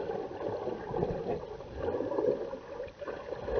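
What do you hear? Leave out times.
Muffled underwater sound picked up by a submerged camera: a steady, wavering wash of water noise with occasional soft low thumps.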